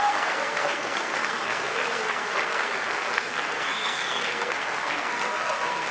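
Audience applauding with steady, even clapping.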